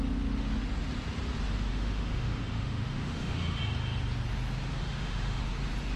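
City street traffic: cars and other vehicles passing in a steady rumble, with the tail of a car horn right at the start and a brief high squeal about three and a half seconds in.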